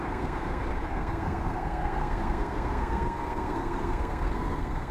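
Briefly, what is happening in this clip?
Go-kart engine heard from on board, its pitch rising and falling as the kart accelerates and eases off around the track.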